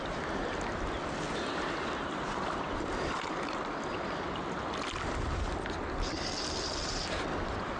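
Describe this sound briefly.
River water flowing and lapping around a wading angler.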